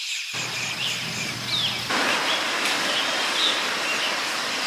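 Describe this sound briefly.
Outdoor summer ambience: a steady high-pitched insect drone with many short bird chirps over it, sounding thin with no low end for most of the stretch.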